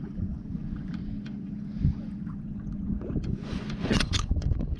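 Wind buffeting the microphone over choppy waves lapping against a kayak hull: a steady low rumble, with one short, loud rush about three and a half seconds in.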